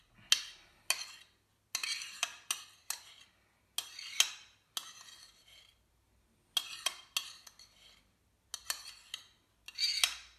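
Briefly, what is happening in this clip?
Metal spoon scraping thick tartar sauce off a tipped square plate into a small glass bowl: a run of short scrapes and clinks, in groups with short pauses between.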